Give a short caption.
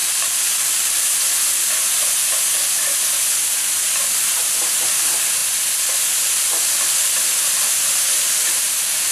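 Pork and vegetables sizzling steadily in a hot frying pan as they are stirred and turned with wooden chopsticks.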